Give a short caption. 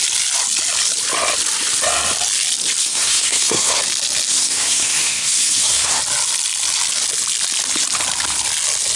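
Garden hose spraying water in a steady hiss over a dog and splashing into a plastic wading pool, with scattered splashes and knocks.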